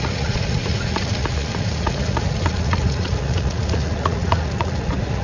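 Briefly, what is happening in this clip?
Batter sizzling in a hot frying pan as it is poured in, with scattered small pops and crackles, over a steady low rumble.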